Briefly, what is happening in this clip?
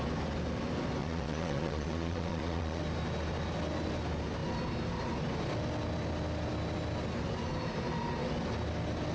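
Volvo B7TL double-decker bus heard from inside while under way: the engine and the radiator cooling fan run steadily, with road noise beneath. The pitch of the drone shifts a little now and then as the bus drives on.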